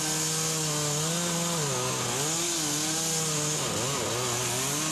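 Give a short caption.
Two-stroke chainsaw cutting into the base of a large tree trunk at full throttle.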